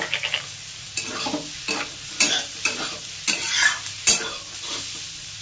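Metal spatula stirring and scraping sliced ivy gourd (kundru) around a metal kadhai, with about ten irregular scrapes and knocks against the pan over a faint sizzle of the vegetables frying with ground spices.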